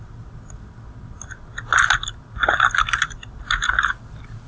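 Typing on a computer keyboard: three short bursts of keystrokes, starting about two seconds in.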